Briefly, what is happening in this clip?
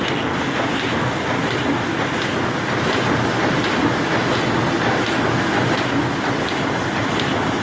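Heidelberg 28×40 offset printing press running, a loud steady mechanical clatter with a regular ticking beat from its cycling grippers and sheet delivery.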